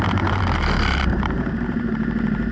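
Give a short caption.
Snowmobile engine running under way, its pitch rising and falling again and again as the throttle opens and eases, under a steady rushing noise.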